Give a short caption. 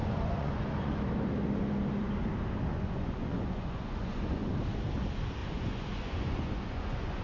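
Small waves breaking and washing up a sand-and-stone shore in a steady, continuous surf, with wind on the microphone.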